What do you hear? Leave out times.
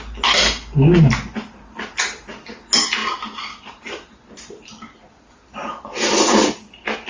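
Close-up eating sounds of a person eating instant ramen: chewing and slurping noodles and broth in short bursts.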